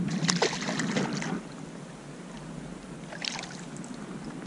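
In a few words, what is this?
fish splashing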